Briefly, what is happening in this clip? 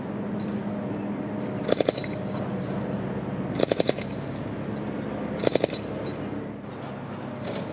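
Pneumatic jackhammer breaking concrete away from a cluster of rebar: continuous rapid hammering.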